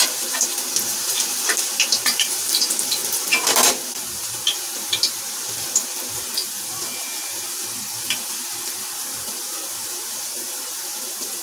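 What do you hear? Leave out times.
Imarti frying in hot oil in a kadhai: a steady sizzle.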